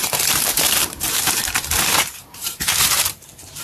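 Thin clear plastic bag crinkling as it is pulled off a plastic model kit part. The crinkling is densest in the first two seconds, then thins to a few scattered rustles.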